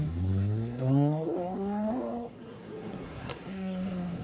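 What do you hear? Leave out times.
1982 Toyota Celica Supra's 5M-GE inline-six running through a Greddy header and 3-inch exhaust as the car is driven.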